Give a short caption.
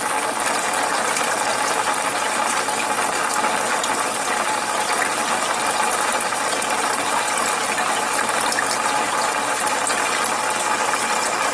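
Aquarium equipment running steadily with water noise, a dense fine crackling over a constant hiss.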